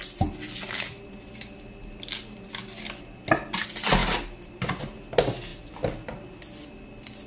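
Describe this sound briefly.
Foil wrappers on individual processed-cheese portions being peeled and torn open by hands in plastic gloves: irregular crinkling and tearing rustles, with a few sharper clicks.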